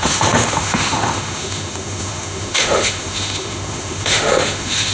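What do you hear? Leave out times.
Metal spoon stirring vermicelli in a metal pot, knocking and scraping against the pot's sides, over the steady hiss of the simmering pot.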